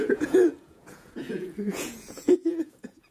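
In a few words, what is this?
laughter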